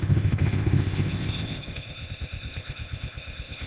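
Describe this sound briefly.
Cold start of a Huffy mini racer mower's 5 HP Briggs & Stratton engine by its recoil pull cord.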